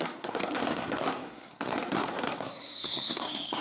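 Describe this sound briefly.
Town fireworks display heard from about 50 m away: a dense, continuous rattle of bangs and crackles.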